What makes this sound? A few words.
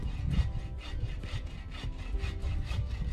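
hand saw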